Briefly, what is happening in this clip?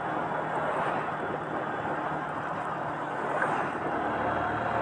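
Motorcycle engine running at a steady cruise, with wind rushing over the microphone.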